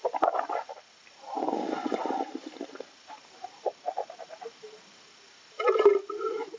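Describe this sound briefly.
A person sipping red wine and swishing and gurgling it through the mouth to taste it.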